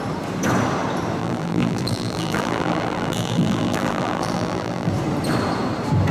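Squash rally: the ball cracking off rackets and the court walls several times, the loudest hit about halfway through, with sneakers squeaking on the wooden court floor between shots.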